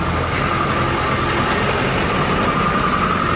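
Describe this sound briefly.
Wheel loader's diesel engine running steadily, with a steady whine above the engine note.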